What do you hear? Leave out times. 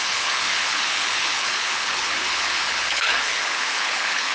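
Steady hiss of background noise.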